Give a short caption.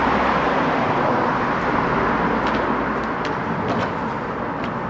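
Road traffic noise, with passing vehicles swelling and fading one after another.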